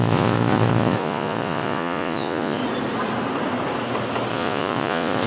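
Street ambience: a steady low engine hum, like traffic, that cuts off abruptly about a second in, leaving a quieter hush with a run of quick, high, falling chirps from small birds.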